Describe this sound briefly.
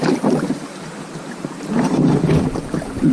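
Small boat being rowed down a shallow, rocky river riffle.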